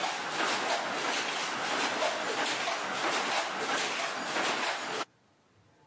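Power looms in a woollen mill clattering with a fast, even beat, cutting off abruptly about five seconds in to quiet room tone.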